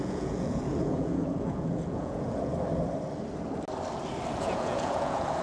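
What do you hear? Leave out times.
Jet engines of Blue Angels F/A-18 Hornets flying past, a loud continuous noise whose pitch sweeps up and down as the jets pass.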